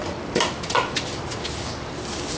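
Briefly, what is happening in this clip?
Juggling clubs clacking and knocking as they are thrown, caught, hit one another and fall: a long run of irregular sharp clacks, some much louder than others.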